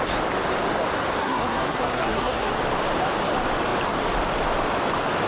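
Shallow, fast mountain stream rushing over rocks: a steady, even rush of water.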